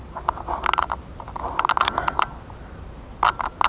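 Handling noise from a hand-held camera as it swings round: three short clusters of light clicks and rattles, about half a second in, around two seconds in, and near the end.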